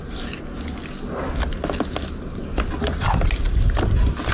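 Bare hands working seasoning into raw fish fillets in a non-stick frying pan: soft wet squelches and scattered small clicks, with a low rumble building up in the second half.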